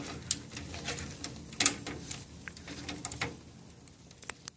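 Cable being handled and fitted to a computer card: scattered small clicks and rustles of the cable and connector against the card and chassis, over a faint low hum.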